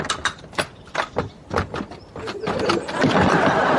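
Many door locks being undone one after another: a quick, irregular run of sharp metallic clicks and clacks. Audience laughter swells in about halfway through and builds under the last clicks.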